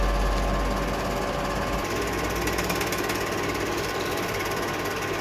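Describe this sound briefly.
Home-movie reel film projector running, its film-advance mechanism giving a steady, fast mechanical clatter as the silent film plays.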